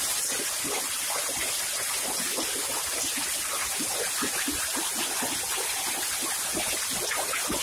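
A small waterfall trickling in thin strands over a low rock ledge and splashing steadily into a shallow creek pool. A brief loud rush of noise comes in the first half second.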